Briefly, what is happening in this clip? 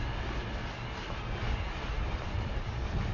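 Wind rumbling on the microphone over the running noise and occasional rattles of a Trek Powerfly 4 electric mountain bike riding a rough track.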